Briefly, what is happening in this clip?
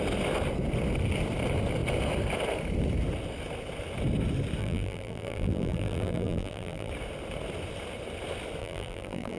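Wind rushing over an action camera's microphone during a downhill ski run, mixed with skis scraping and hissing on packed snow.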